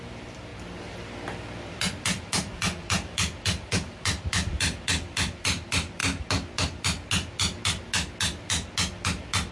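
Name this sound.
hammer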